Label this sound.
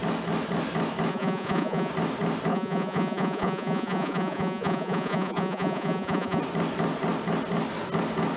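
turret punch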